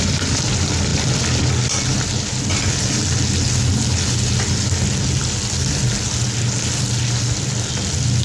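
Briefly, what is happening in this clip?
Onion-tomato masala sizzling in oil in a nonstick kadhai while boiled chana dal is stirred through it with a silicone spatula, at a steady level with a few soft spatula scrapes.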